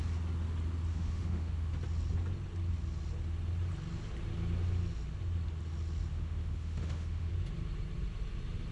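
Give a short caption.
Nissan pickup truck's engine running with a steady low rumble as it handles the boat trailer on a launch ramp.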